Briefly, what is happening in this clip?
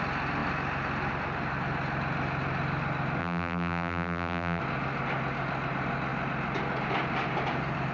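John Deere loader tractor's diesel engine running steadily under load as it pulls the flipped barn door down by a rope.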